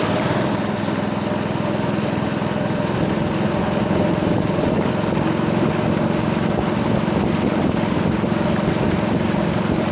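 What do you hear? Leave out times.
Small motorboat's engine running steadily as the boat gets under way, with a strong, even drone.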